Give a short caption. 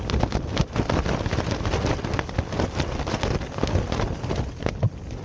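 Storm wind battering a Pumori mountain tent, heard from inside: the fabric flaps and snaps in fast, dense cracks over a steady rush of wind. The gusts are strong enough to bend the tent's poles and push the roof in.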